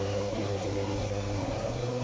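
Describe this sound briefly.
Passenger lift car travelling down between floors: a steady low hum with a steady higher tone above it.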